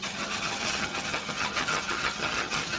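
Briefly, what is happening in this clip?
Popcorn popping in a lidded saucepan on an electric stove.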